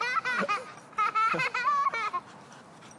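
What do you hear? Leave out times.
A toddler laughing in two bursts of quick, high-pitched giggles.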